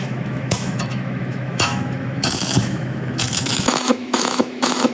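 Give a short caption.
Stick arc welding on steel.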